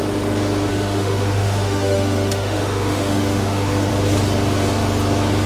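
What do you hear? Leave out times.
Steady low machine hum from a motor running in the background.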